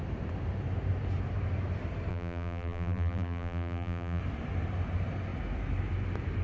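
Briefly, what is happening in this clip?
Steady low machine hum with an even rushing noise, unchanging throughout.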